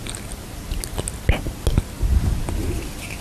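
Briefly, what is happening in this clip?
Close-miked ASMR sounds.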